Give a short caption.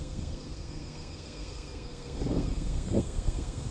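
Truck diesel engine running steadily as it drives slowly along a dirt haul road.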